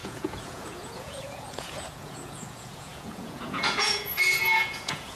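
A short, loud animal call in two parts about four seconds in, over a quiet background with a few faint clicks.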